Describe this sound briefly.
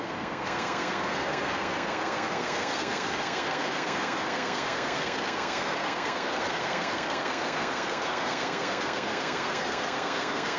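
Stainless-steel New York City subway express train running through the station at speed on the express track without stopping.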